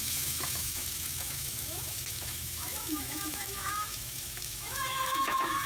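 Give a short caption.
Sliced onion, garlic, ginger and red bell pepper sizzling in a little oil in a nonstick pan as they are stirred with a plastic spatula, with a few light clicks of the spatula against the pan.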